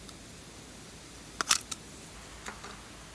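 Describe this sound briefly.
Scattered sharp clicks and taps of plastic lipstick tubes and caps being handled and opened, about ten in all, often in quick pairs.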